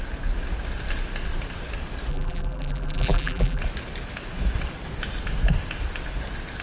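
Footsteps and rustling of leafy brush as a person walks through woods, with scattered light clicks and two louder thumps, about three and five and a half seconds in.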